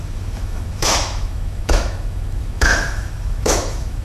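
Four slow hand claps, a little under a second apart.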